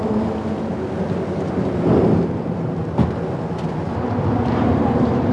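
Vehicle engines idling steadily in a low hum, with a single sharp knock about three seconds in.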